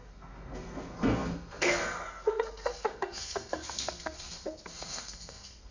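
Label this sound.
cabinet drawer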